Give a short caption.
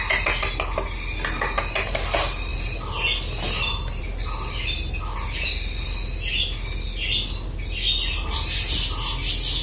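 Rose-ringed parakeet giving a string of short, repeated chirps while being hand-fed.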